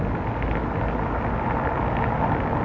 Berlin: Vermessungspunkt Friedel- / Pflügerstraße - Klangvermessung Kreuzkölln ::: 22.02.2013 ::: 02:54